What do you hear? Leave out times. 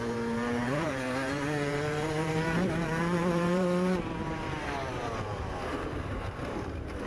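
1999 Yamaha YZ125's single-cylinder two-stroke engine being ridden hard, its pitch climbing again and again as it revs up through the gears and dropping back on each shift or roll-off. It is heard close up from a camera mounted on the bike or rider.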